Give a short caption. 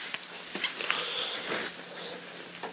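Handling noise from a handheld device being moved about: light rustles and scattered small clicks over a faint steady hum.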